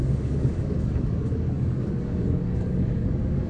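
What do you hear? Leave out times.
Steady low rumble of a car's tyres and engine, heard inside the cabin while driving.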